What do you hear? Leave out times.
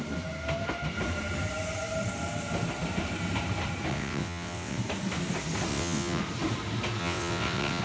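Kintetsu Series 21 electric commuter train running out of the station.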